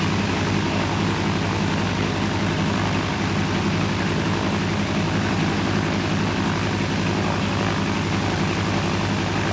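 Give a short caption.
Ilyushin Il-14T's Shvetsov ASh-82T radial piston engine and propeller running steadily on the ground during an engine run-up.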